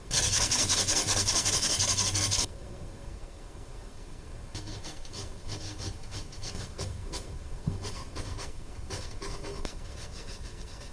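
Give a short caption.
Charcoal pencil scratching and rubbing on medium-surface drawing paper in spells of quick back-and-forth strokes.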